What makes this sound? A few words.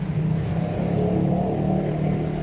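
vehicle engine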